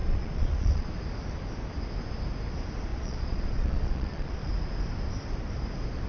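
Crickets chirping in a continuous high trill, over low background noise on the microphone.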